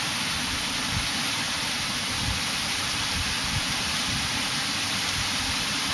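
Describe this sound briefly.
Runoff water pouring from a culvert pipe and splashing into a pool: a steady rushing hiss.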